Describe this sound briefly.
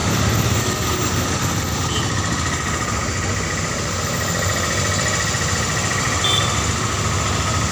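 City road traffic: a steady rumble of engines and tyres from passing cars, scooters and buses.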